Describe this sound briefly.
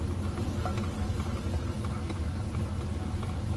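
Steady low hum of a kitchen range hood fan, with a butter-and-flour roux sizzling softly in a non-stick pan and a wooden spatula scraping through it.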